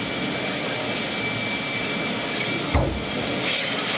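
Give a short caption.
Washing up at a stainless-steel sink: water running in the basin with scattered clatters and knocks, over a steady hiss.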